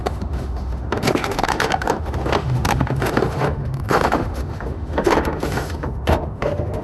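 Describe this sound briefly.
Action-figure packaging being opened by hand: clear plastic tray and cardboard insert crinkling, scraping and tearing, with scattered clicks.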